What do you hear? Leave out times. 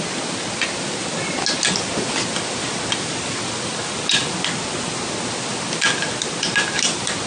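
Plastic toy tools being handled and clicked together: a scattering of short, sharp clicks and taps at irregular intervals.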